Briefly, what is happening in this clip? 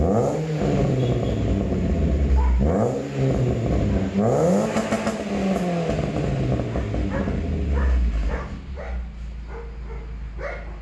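2005 Renault Mégane II 1.6 petrol four-cylinder running through a Powerflow aftermarket exhaust with a deep, steady idle note.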